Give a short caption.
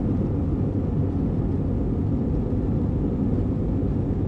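Jet airliner's engines and airflow heard from inside the passenger cabin while climbing after takeoff: a steady, deep noise.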